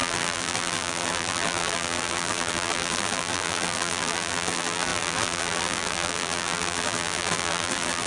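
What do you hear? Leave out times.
A steady, even hiss that does not change or break.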